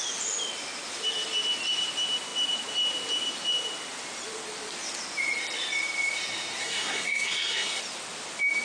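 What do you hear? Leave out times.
Birds singing.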